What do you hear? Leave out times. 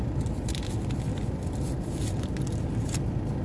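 Close-up chewing and crunching of crackers topped with tuna salad, a steady run of small crackles and clicks, over a continuous low hum.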